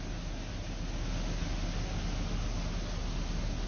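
Water jets of a touchless automatic car wash spraying the van, heard from inside the cargo van as a steady hiss of spray on the body and windows. It gets a little louder about a second in, with a steady low hum underneath.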